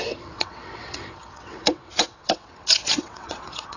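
Hatchet splitting thin kindling on a wooden chopping block: a short cracking split at the start, then several sharp wooden knocks and snaps as small pieces are levered apart and break off.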